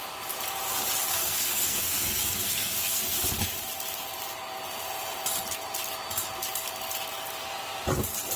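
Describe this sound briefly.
Hart vacuum cleaner running, sucking a pile of sequins, buttons, glitter and deflated balloons off carpet through its hose wand.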